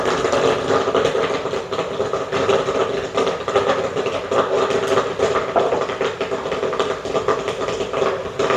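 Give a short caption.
Popcorn machine at work: the 12-volt stirrer motor in the metal popping pot hums steadily while corn pops and kernels clatter against the pot.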